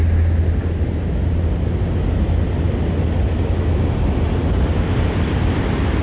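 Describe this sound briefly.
A pickup truck driving past on the road across the dam.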